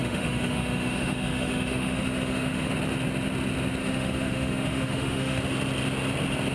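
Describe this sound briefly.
Weight-shift microlight trike's engine and pusher propeller running steadily at low power while taxiing.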